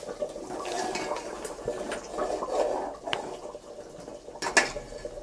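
A metal ladle stirring thick gravy in an aluminium pot, with soft scraping and sloshing and a few metal-on-metal clinks; the sharpest clink comes about four and a half seconds in.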